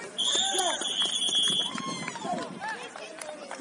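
A referee's whistle blown once, a single steady blast about a second and a half long, ending the play. Voices from the sideline and stands carry on around it.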